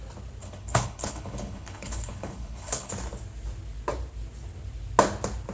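Plastic Lego pieces clicking and knocking as a Lego building's sections are handled and fitted together. There are a few scattered clicks, then a quicker run of taps near the end.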